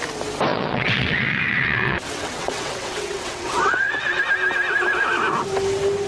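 A horse whinnying: one long, wavering neigh about three and a half seconds in, after a hissing rush of noise about half a second in, with a steady low note held underneath.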